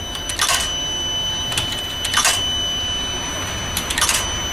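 Coins dropped one at a time into the coin slot of a coin-operated washing machine, three separate clinks a little under two seconds apart, over a faint steady high-pitched tone.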